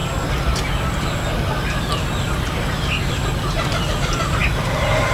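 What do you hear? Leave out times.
Chickens clucking.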